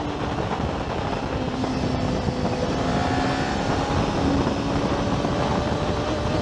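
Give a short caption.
Racing sidecar outfit's engine at high revs, heard on board.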